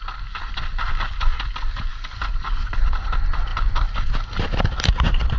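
Quick running footsteps on gravel, with a low rumble of wind and handling on the microphone; a couple of heavier thumps about four and a half seconds in.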